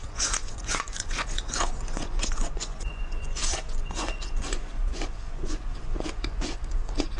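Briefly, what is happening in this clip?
Close-miked eating: a woman biting and chewing crunchy pieces of spicy braised food, with many irregular wet crunches throughout, picked up by a clip-on microphone held right by her mouth.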